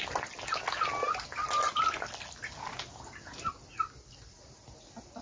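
Catfish feeding at the surface of a pond, with many small splashes and pops as they snatch floating pellets, dying down after about three seconds. A few short chirping calls sound in the first two seconds.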